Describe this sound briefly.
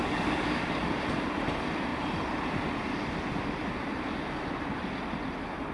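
East Midlands Railway Class 158 diesel multiple unit passing by.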